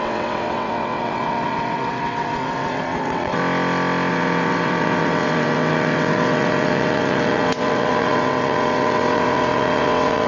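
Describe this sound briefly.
Tormach PCNC milling machine spindle running with a steady whine while a custom single-profile form tool thread-mills an aluminium test piece.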